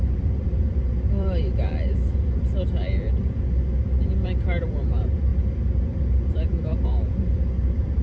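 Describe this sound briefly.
Steady low rumble inside a stationary car's cabin, typical of the car running while parked, with a few brief faint voice-like sounds scattered through it.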